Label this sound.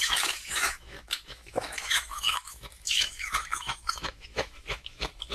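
ice eating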